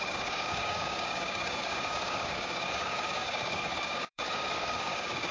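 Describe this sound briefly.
Janome 6000 electric sewing machine running steadily at speed, stitching cloth.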